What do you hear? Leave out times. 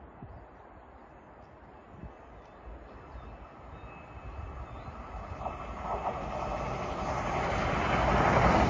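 Great Western Railway Class 800 passenger train approaching and running past at speed.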